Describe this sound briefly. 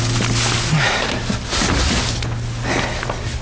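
Rustling and footsteps.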